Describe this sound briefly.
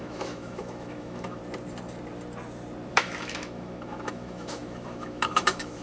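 Screwdriver taking screws out of a sheet-metal cover plate on a vintage HP 4260A LCR meter: scattered sharp metal clicks and clinks.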